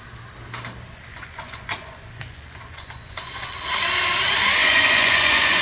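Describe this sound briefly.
Power drill driving a screw into the stand's sheet-metal panelling.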